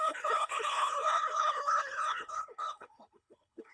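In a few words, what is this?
chicken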